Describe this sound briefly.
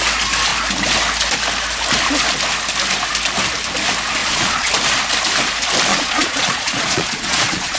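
A dog pawing and stamping in the water of a plastic kiddie pool, splashing and sloshing continuously.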